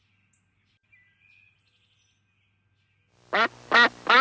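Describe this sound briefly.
Waterfowl calling.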